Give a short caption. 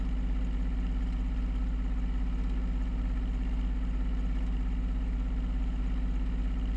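Washing machine drum spinning at speed during its spin cycle, heard from inside the drum: a loud, steady low rumble with a constant hum that does not change.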